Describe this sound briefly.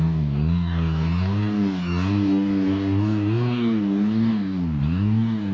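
Side-by-side UTV engine revving up and down over and over in short throttle blips, working up a rocky ledge climb.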